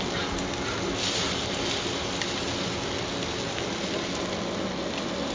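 Bacon sizzling on a hot flat-top griddle as a bacon-wrapped burrito sears: a steady hiss with small crackles, over a faint steady hum.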